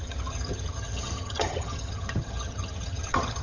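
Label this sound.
electric knife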